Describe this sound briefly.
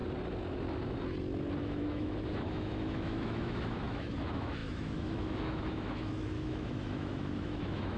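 2017 KTM 500 dirt bike's single-cylinder four-stroke engine running at road speed under the rider, its pitch shifting several times as the throttle and gears change.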